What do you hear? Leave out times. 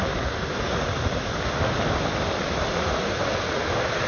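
Wind buffeting the microphone over rough surf breaking on the beach, a steady rushing noise with gusty low rumble.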